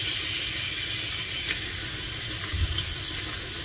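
Carbonated lemon-lime soda poured from a can over crushed ice in a tall glass: a steady fizzing hiss of the pour and the bubbles, with a few faint ticks of ice.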